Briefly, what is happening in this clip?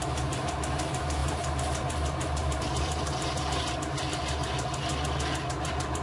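Vintage Lorch metal lathe running under a facing cut in brass, its carbide tool throwing off chips. A steady motor and drive hum with a fast, even ticking.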